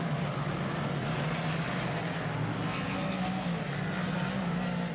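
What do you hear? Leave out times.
Big-block dirt modified race cars running at racing speed: a loud, continuous V8 engine drone whose pitch rises and falls slightly as the cars circle the track.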